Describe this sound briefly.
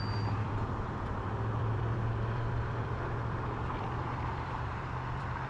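Steady wind rush and tyre-on-pavement noise of an e-bike riding along a street, with a constant low hum underneath.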